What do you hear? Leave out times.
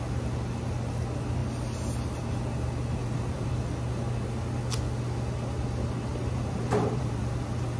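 A steady low machine hum, with a few faint eating noises.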